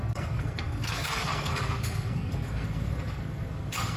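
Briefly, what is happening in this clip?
Tyre-shop background noise: a low steady rumble with a few sharp knocks.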